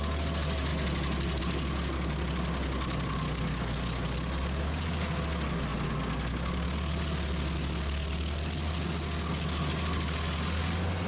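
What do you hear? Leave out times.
Rayco RG50 stump grinder running under load as its toothed cutter wheel grinds into a pine stump: a steady engine tone under a dense hiss of chipping wood, its pitch wavering slightly as the wheel sweeps through the cut.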